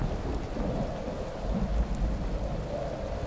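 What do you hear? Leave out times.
Thunderstorm.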